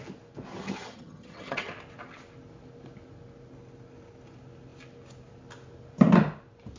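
Paper sticker sheets and a planner being handled on a table: brief rustles of paper in the first couple of seconds, a few faint clicks, and one louder knock about six seconds in as something is set down.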